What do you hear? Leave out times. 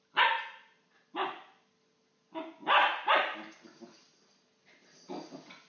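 A West Highland White Terrier barking in play.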